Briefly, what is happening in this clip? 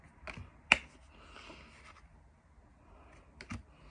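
Pokémon trading cards being handled and flipped through: quiet sliding and rustling of card stock with a few scattered sharp clicks.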